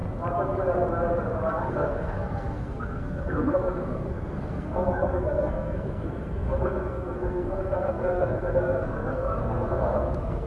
Ciudad Salitre, Bogotá, Colombia - Terminal de transporte Bogotá
Señor usuario no se deje engañar compre su tiquete......
12 May